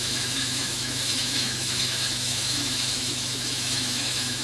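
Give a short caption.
Steady background hiss over a low hum.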